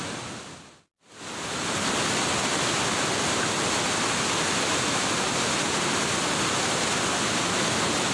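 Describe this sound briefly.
Steady rush of brown floodwater churning through and below a river barrage's gates.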